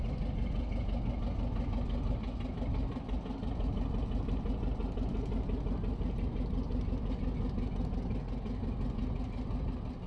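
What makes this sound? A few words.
locomotive engine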